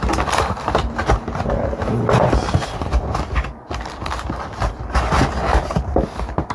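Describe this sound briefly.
Plastic wrapping crinkling and a cardboard trading-card box being handled and opened: irregular crackles and rustles.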